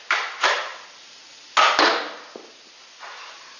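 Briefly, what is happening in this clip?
Nerf toy blaster being shot repeatedly.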